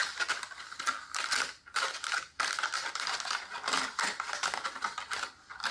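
Thin clear plastic cup, cut into strips, crinkling and clicking irregularly as fingers push fabric sock loops in and out of it.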